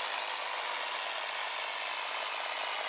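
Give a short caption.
Green John Deere farm stock tractor's engine running hard under load, dragging a weight-transfer pulling sled down a dirt track. The sound is loud and steady throughout.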